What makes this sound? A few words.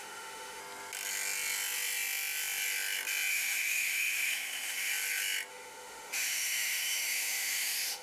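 bench grinder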